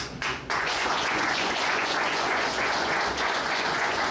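Applause from a room of people: a few separate claps at first, filling out into dense, steady clapping about a second in.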